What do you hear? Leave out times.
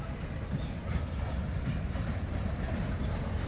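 Freight train rolling past, its wagons' wheels rumbling on the rails with scattered clicks and short squeaks.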